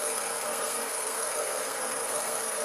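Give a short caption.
Belt-driven metal lathe running steadily at medium speed, spinning a freshly machined spindle on a test run for trueness.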